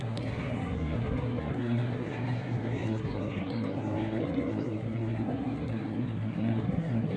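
A small engine running steadily with a low hum, with a few faint bird chirps over it.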